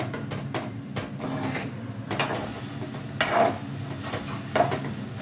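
A metal spatula stirring thick oats upma in an aluminium kadai, scraping and knocking against the sides of the pan at irregular intervals. A steady low hum runs underneath.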